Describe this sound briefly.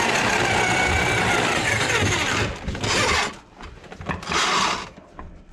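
Electric drum drain auger running, its cable spinning in a kitchen sink drain line plugged with grease. The motor hum carries a whine that rises and falls.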